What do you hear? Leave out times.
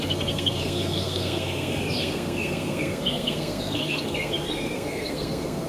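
Several small birds singing and calling at once, a faint, continuous chorus of quick chirps and trills.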